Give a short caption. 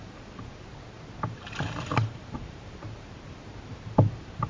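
Scattered light knocks and taps on a kayak and the fishing gear aboard it.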